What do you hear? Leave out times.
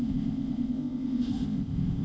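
Rookie rod racing car's engine heard from inside the cockpit at racing speed.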